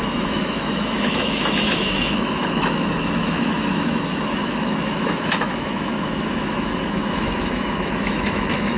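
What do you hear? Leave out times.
JCB 3DX backhoe loader's diesel engine running steadily while the backhoe digs soil and loads it into a tractor trolley, with a few sharp knocks along the way.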